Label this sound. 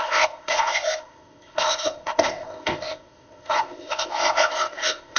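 spoon and pot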